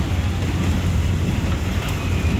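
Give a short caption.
Steady low rumble of a spinning carnival kiddie motorcycle ride, heard from on board, with a few faint clicks.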